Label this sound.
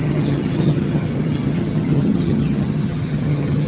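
birds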